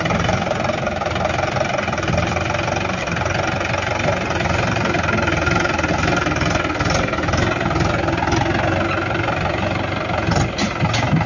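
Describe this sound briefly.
Mahindra 475 DI tractor's four-cylinder diesel engine running steadily while it pulls a Shaktiman rotavator tilling dry soil.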